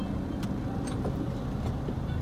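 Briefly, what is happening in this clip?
A car in motion: steady low engine and road rumble, with a few faint clicks.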